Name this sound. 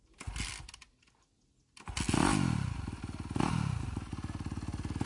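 dirt bike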